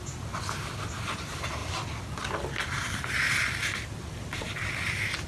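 Sewing thread being drawn through the punched holes of a paper signature and the book cover: faint rasping hisses, two longer pulls about midway and near the end, with a few light clicks of paper being handled.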